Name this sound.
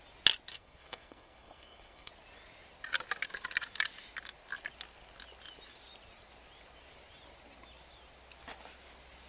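dishware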